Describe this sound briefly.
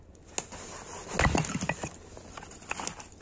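Hatchet splitting small firewood into kindling on a log: sharp wooden chops and splitting cracks, coming in several bursts of strikes with pauses between.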